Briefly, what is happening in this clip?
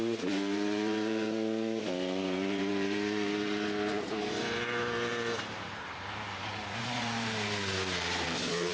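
Racing motorcycles accelerating hard up a hill climb course, one after another. Each engine revs up and drops in pitch at every gear change as the bike climbs.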